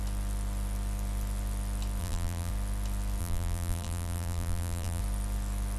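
Steady low electrical hum at the mains frequency and its overtones, over a light hiss, with a few faint clicks spread through it.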